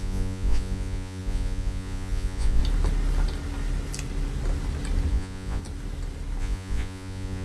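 Close-miked eating of a soft cream-filled crepe roll: small wet mouth clicks and smacks scattered through the chewing, over a steady low rumble and hum.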